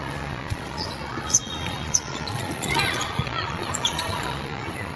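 Echoing din of a large indoor volleyball hall: many voices mixed with volleyballs being hit and bouncing off the floor. Two sharp ball smacks stand out about one and a half and two seconds in.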